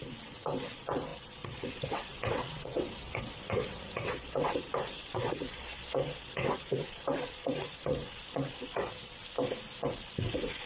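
Chopped onions frying in oil with a steady sizzle while a wooden spoon stirs them, its edge tapping and scraping on the pan about twice a second.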